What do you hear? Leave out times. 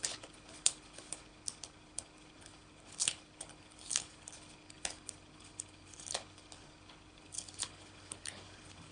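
Irregular light clicks and crinkles of paper and plastic backing as foam adhesive dimensionals are peeled off their sheet and pressed onto a cardstock piece.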